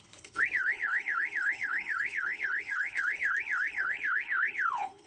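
Car alarm siren of the pickup's aftermarket central locking system, warbling quickly up and down at about four cycles a second. It starts about half a second in and ends in a falling glide near the end.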